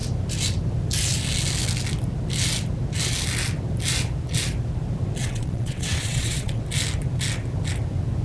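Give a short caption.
RazoRock Gamechanger 0.68 safety razor with a Feather blade scraping through lather and stubble on the cheek in an across-the-grain pass.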